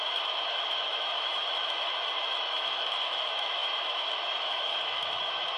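Steady FM static hiss from a handheld ham radio's speaker, its squelch open with no signal coming in. It cuts off suddenly at the very end.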